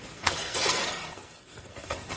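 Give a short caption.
Plastic wrap crinkling and rustling while a dish drying rack is unpacked, with the rack's parts clattering and knocking together in irregular bursts.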